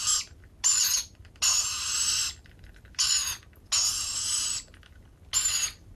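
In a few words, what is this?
lorikeet chick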